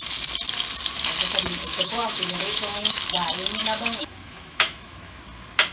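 Food sizzling as it fries in hot oil, a dense crackling hiss with a voice faintly underneath. The hiss cuts off suddenly about four seconds in, and a couple of sharp clicks follow.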